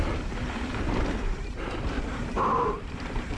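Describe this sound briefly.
Mountain bike descending a dirt flowtrail at speed, heard from on board: a steady rush of tyre and wind noise on the microphone with constant clattering and rattling of the bike over bumps.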